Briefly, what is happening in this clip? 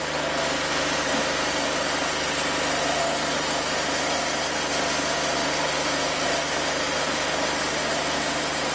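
Wood-Mizer portable band sawmill running steadily under load with the hiss of the band blade cutting through a log.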